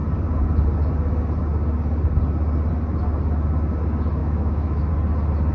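Steady low rumble of outdoor background noise, heaviest in the bass, with no distinct events.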